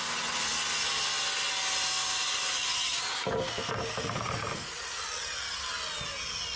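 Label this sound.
circular saw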